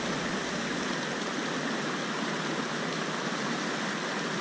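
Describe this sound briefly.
Steady, even hiss of running water trickling among shoreline rocks.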